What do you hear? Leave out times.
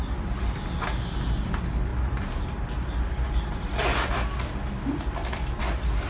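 Rustling and light clicks of a leather jacket being handled and adjusted on the body.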